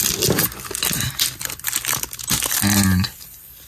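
Plastic Blu-ray case and its wrapping being handled: a quick run of small plastic clicks and crinkling, which stops about two and a half seconds in.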